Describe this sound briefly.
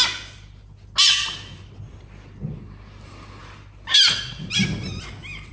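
Fennec fox giving harsh, high-pitched screeching calls in short bursts.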